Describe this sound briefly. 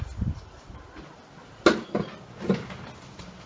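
Green tomatoes being cut by hand with a small knife over a metal bowl.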